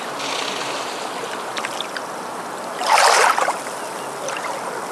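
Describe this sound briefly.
Sea waves washing onto a sandy beach, a steady surf hiss with brief louder splashes now and then.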